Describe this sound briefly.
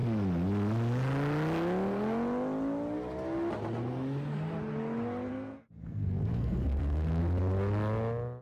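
Modified cars accelerating hard away one after another, their engines revving up through the gears, the pitch climbing and dropping back at each shift. The sound breaks off sharply a few times between cars.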